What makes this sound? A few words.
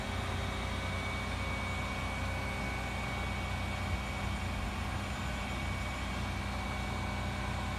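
diesel engine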